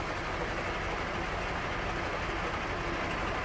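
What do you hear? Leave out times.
Fire engine's engine running steadily, with a thin steady high tone through it.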